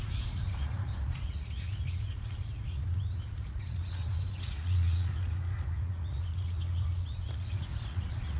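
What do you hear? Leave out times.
Outdoor ambience: a steady low background rumble with small birds chirping.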